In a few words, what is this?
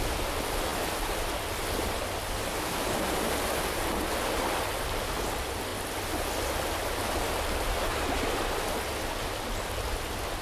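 sea waves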